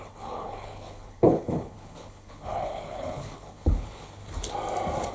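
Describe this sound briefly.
A handful of sharp, irregular knocks and clatters with some rustling: a cupboard or drawer and a container being handled while dog biscuits are fetched.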